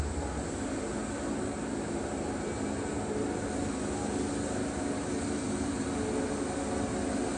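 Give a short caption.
Wood-Mizer portable bandsaw mill running steadily as its saw head travels along a 10-inch log, the band blade cutting a board.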